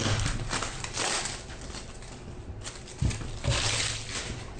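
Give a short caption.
Foil trading-card pack wrappers crinkling and tearing open in several short bursts of rustling.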